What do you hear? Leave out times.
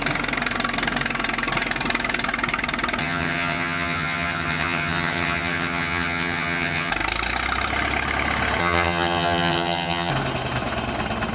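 Small vintage crawler bulldozer's engine running steadily as the machine moves across grass.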